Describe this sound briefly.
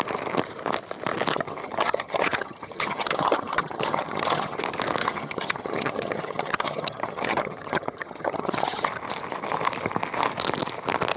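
Dense, continuous underwater crackling and clicking from crabs crawling over the trap and camera and picking at the bait.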